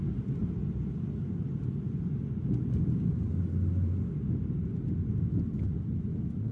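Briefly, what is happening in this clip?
Cabin noise inside a moving car.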